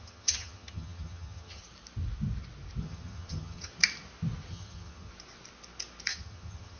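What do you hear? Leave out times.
Scissors snipping a thin cherry wood shaving into small wedges: a handful of sharp, irregular snips.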